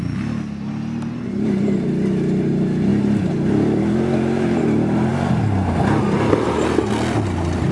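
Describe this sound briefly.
Quad bike (ATV) engines revving on a rough dirt trail, the pitch rising and falling repeatedly as the throttle opens and closes.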